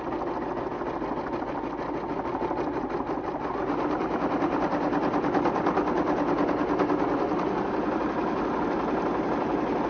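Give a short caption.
Electric domestic sewing machine stitching through folded waxed canvas.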